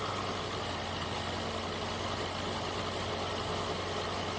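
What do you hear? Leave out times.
Storch STOL light aircraft's piston engine and propeller running at taxi power, a steady drone.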